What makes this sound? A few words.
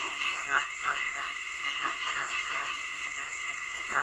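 animal calls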